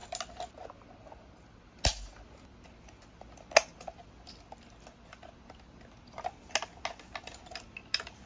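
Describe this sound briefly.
Irregular small plastic clicks and rattles from a plastic fuel pump hanger assembly being handled and snapped back together.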